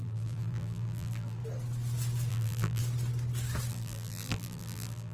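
A steady low hum, with a few light clicks and rustles of aluminium foil being worked over a foil pan.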